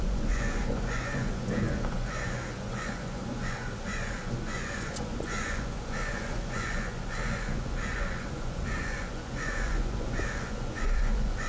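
American crow cawing over and over: a long, even series of short caws, about two a second.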